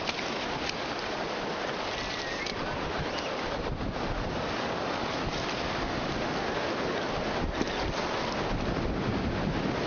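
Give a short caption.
Wind buffeting the microphone over steady surf and shallow water washing at the shoreline, on a rough-surf day.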